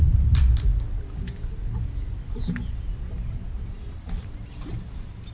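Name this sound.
wind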